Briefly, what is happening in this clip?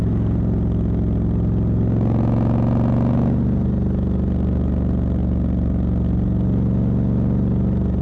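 Triumph Scrambler 1200 XC's 1200 cc parallel-twin engine running under way.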